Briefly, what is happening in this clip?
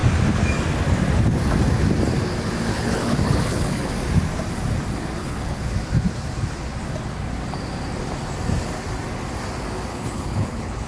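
Steady rumble of motor-vehicle traffic, with a few small knocks.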